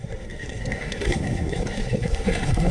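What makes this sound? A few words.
water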